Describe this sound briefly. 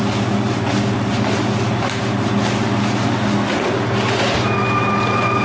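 Steady low hum of pizzeria kitchen machinery with scattered light knocks and clicks.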